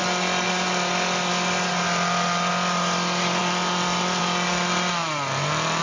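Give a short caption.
Two-stroke carving chainsaw running at high revs, cutting into an ash trunk.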